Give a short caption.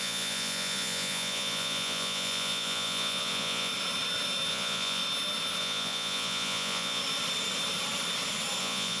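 Jet dragster turbine engines idling: a steady, loud rush with a high whine held on one pitch.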